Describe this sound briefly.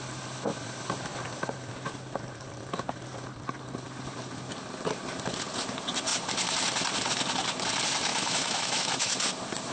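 Kitchen handling sounds of bottles and jars as ingredients go into a pot of stewing meat: scattered clicks and taps over a steady low hum.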